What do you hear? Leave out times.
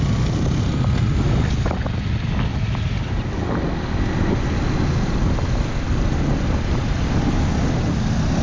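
Motorcycle engines running in traffic, heard from a camera riding on a motorcycle, under steady wind noise on the microphone.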